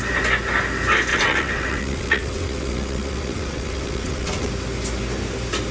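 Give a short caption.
Norristown High Speed Line railcar running, heard from inside.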